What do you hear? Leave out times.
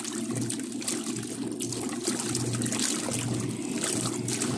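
Dako 4 kg tanquinho (small agitator washing machine) running: motor hum and water churning and sloshing as the agitator turns the clothes.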